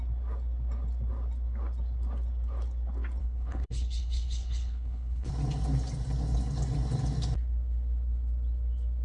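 A kitchen tap runs for about two seconds, starting and stopping sharply, in the second half. Before it come light clicks about three a second, all over a steady low hum.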